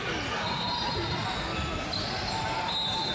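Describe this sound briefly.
Basketball game sounds in a large gym: a ball bouncing on the hardwood floor and short knocks of play, with players and spectators calling out, all echoing in the hall.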